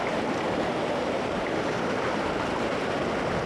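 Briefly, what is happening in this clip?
Fast mountain river rushing over rapids, a steady roar of water.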